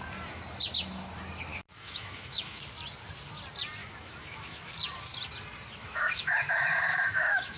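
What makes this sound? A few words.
rooster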